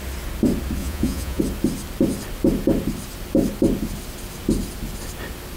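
Marker writing on a whiteboard: about a dozen faint, short strokes over roughly four seconds, then stopping.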